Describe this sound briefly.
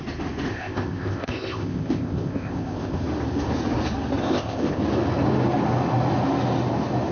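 Passenger train running, heard from inside the carriage by the window: a steady loud rumble of wheels on the rails with irregular knocks as the wheels pass over rail joints.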